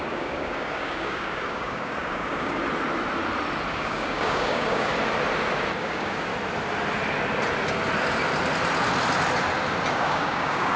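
Airbus A320 jet engines running at taxi power, a steady rushing noise that swells slightly about four and a half seconds in.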